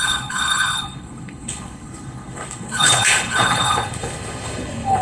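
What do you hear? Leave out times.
Hotel room telephone ringing in a double ring, two short rings together.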